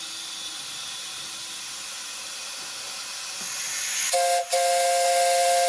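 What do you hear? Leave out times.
Miniature locomotive's two-note chime whistle, built to the A4/Britannia drawing, test-blown on compressed air.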